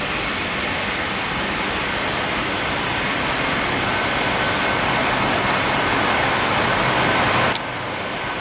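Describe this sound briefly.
Infranord MZ-class diesel locomotive with its EMD two-stroke diesel engine hauling a timber train in slowly.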